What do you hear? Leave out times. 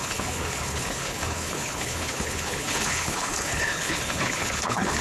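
Water running steadily through a switched-on gold-recovery rig, with scattered small clicks.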